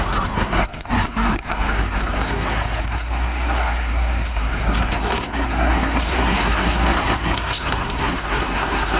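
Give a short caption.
Small crawler bulldozer's diesel engine running steadily under load as the blade pushes soil and burnt brush.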